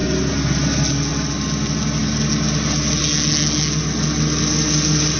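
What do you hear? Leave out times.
Excavator engine running steadily under load, driving a hydraulic rotary cutter attachment as it mows grass and weeds, with a steady hiss over the engine.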